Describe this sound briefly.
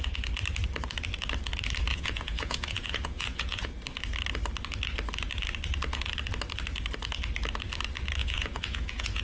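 Fast, continuous typing on a TKC Portico mechanical keyboard with lubed and filmed TKC Kiwi tactile switches, Kinetic Labs BOW keycaps and its plate foam removed: a dense stream of key clacks with a few brief pauses.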